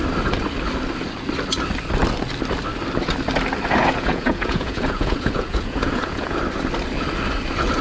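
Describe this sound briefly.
Downhill mountain bike's ride noise picked up by a GoPro on the bike or rider: tyres rolling over a dirt trail, with chain and frame rattling and sharp clacks over bumps, under steady wind on the microphone.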